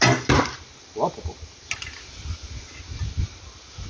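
A 56-inch, 70 lb take-down hunting recurve bow being shot: a sharp snap as the string is released, then a second sharp hit about a third of a second later as the arrow strikes the target. A few faint clicks follow.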